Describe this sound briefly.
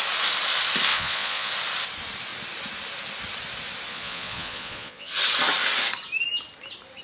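Chopped water spinach (kalmi shak) sizzling as it is stir-fried in a metal kadai, with a metal spatula repeatedly scraping and clicking against the pan.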